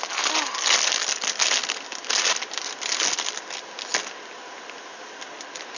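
Packaging crinkling and rustling as it is worked open by hand to get the squishy toy out; the crackling dies down to quieter handling about four seconds in.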